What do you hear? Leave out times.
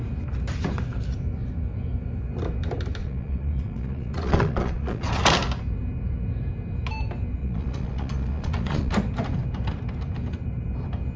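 Canon Pixma MX922 inkjet all-in-one making a copy.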